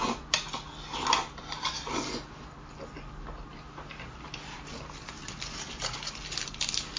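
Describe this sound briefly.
Chopsticks clicking and scraping against a ceramic bowl and plate.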